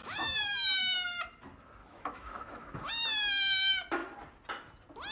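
Grey-and-white kitten meowing: three long meows about two and a half seconds apart, each rising quickly and then sliding slowly down in pitch.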